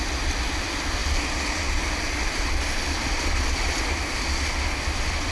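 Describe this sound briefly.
Rushing whitewater of a river rapid heard from an inflatable kayak running through it, with heavy rumbling buffeting of wind and water on the microphone.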